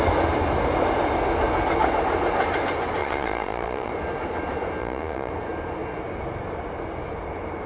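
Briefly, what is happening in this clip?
Budd stainless-steel passenger cars of a train rolling past, wheels rumbling and clicking over the rails.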